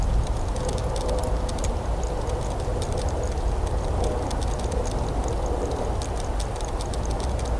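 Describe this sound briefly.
A dog's footsteps on paving stones, heard from a camera on its harness: quick, irregular light clicking of claws, over a steady low wind rumble on the microphone.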